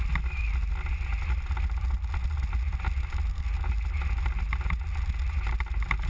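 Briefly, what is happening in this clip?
Mango velomobile rolling along a road at speed: a steady, loud low rumble of road and wind noise through the shell, with a constant hiss and a few light clicks.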